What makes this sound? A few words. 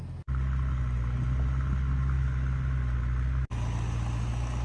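SUV engine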